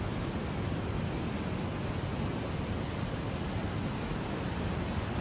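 Steady rushing of water echoing in a narrow rock gorge: an even, unbroken noise of a mountain torrent.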